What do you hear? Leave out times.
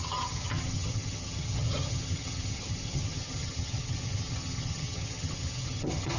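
Steady sizzle of food frying in a covered stainless pan.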